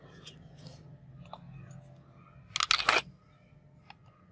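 Plastic and metal jigsaw housing parts handled and fitted together by hand, with scattered light clicks and a short burst of louder clicking and clattering about three seconds in.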